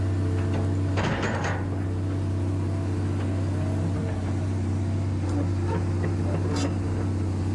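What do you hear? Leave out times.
John Deere excavator's diesel engine running steadily at working speed, heard from the operator's cab while the bucket rakes dirt out of a ditch bottom. A few knocks and scrapes from the digging sound over it.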